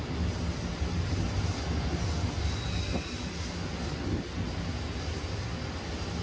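Airbus A330 airliner's twin jet engines running at low taxi power as it taxis and turns: a steady low rumble with a faint jet whine on top.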